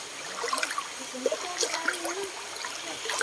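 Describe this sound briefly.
Shallow creek trickling and gurgling over stones: a steady water hiss with many small bubbling gurgles and a few light clicks.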